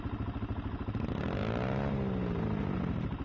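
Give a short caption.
Quad bike (ATV) engines running on sand, with a steady low rumble underneath.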